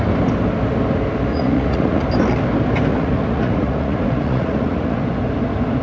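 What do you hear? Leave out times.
Diesel engines of a Sumitomo SH210 hydraulic excavator and a ten-wheel dump truck running steadily together while the excavator's bucket pushes on the truck's raised dump bed.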